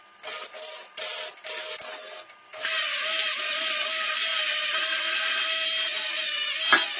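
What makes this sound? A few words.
grinder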